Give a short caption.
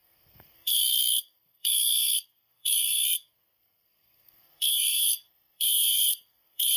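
Two System Sensor SpectrAlert Advance P2R fire alarm horns sounding the temporal code 3 evacuation signal, set on low. They give three high, kind-of-loud beeps.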